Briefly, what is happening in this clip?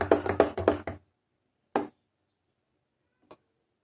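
Hand beating thick idli batter in a steel bowl.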